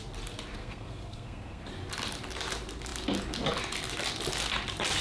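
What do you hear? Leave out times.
Plastic snack wrappers and packaging crinkling in bursts as they are handled.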